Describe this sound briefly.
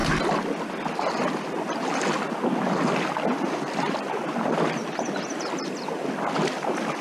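Shallow river running over a gravel bed, a steady rushing hiss.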